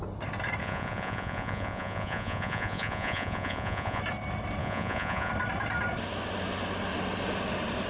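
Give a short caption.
Diesel engine of heavy earthmoving machinery running steadily, with scattered sharp metallic clanks.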